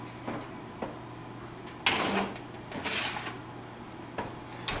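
Oven being loaded: the door opens and an aluminium baking sheet is slid onto the wire oven rack, giving two short metal scrapes about a second apart, plus a few clicks and knocks.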